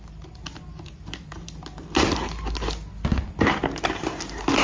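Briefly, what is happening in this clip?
A cardboard parcel being opened by hand: packing tape tearing and cardboard flaps crinkling and scraping, in irregular bursts with short pauses between.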